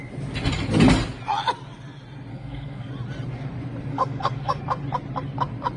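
A person laughing in quick, even bursts near the end, over a steady low hum. About half a second in there is a loud noisy knock or clatter.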